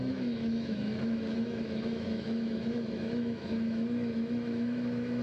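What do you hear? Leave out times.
Chevrolet Silverado's Duramax V8 turbodiesel at full throttle, pulling a weighted sled.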